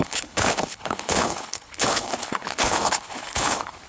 Sound effects > Human sounds and actions
Footsteps Gravel Stones - Walk
I walk on the pebbles in the mountains. There is only one rhythm: walking. * No background noise. * No reverb nor echo. * Clean sound, close range. Recorded with Iphone or Thomann micro t.bone SC 420.
beach, camping, climbing, crunch, feet, foot, footstep, footsteps, gravel, gravels, hike, hiking, lake, mountain, mountaineering, mountains, outdoors, pebbles, sand, step, steps, stone, tent, trail, walk, walking